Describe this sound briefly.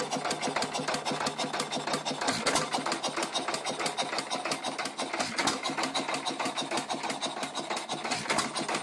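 Jaeger 2 hp hit-and-miss stationary engine running, a fast steady mechanical clatter as the flywheels carry it round.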